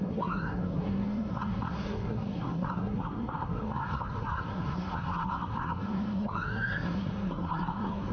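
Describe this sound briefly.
Motorcycle riding along with steady engine and road noise, while an emergency siren sounds off and on.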